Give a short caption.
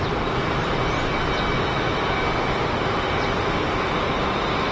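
Jet airliner engine noise.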